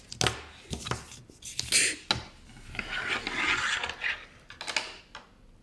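Small plastic fidget toys handled on a plastic-covered table: irregular clicks and taps, with a stretch of scraping and rubbing in the middle.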